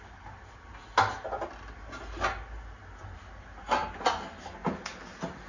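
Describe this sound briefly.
Scattered light knocks and rubbing of things being handled, about half a dozen separate taps, over a low rumble.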